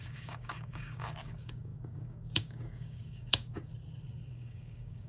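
Hands peeling and handling paper planner stickers, with faint rustling and two sharp clicks about a second apart midway through, over a steady low hum.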